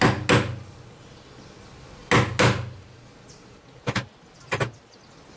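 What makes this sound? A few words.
table saw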